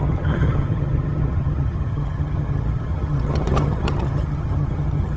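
2013 Honda Vario 125 FI scooter's single-cylinder engine running at riding speed, heard as a steady low rumble, with a few short clicks about three and a half seconds in.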